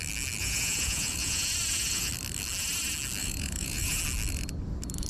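Steady, high-pitched insect chorus droning with a slight pulse, dropping out for a moment near the end, over a low rumble from the microphone being covered and rubbed.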